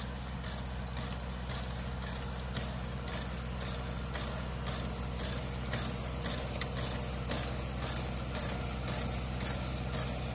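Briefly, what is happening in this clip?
Small tractor engine running steadily while pulling a compost spreader trailer.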